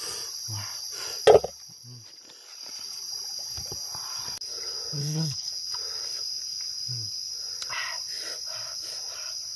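Steady high-pitched drone of jungle insects. Over it come scattered short eating noises: soft mouth clicks and brief low hums. There is one sharp knock about one and a half seconds in.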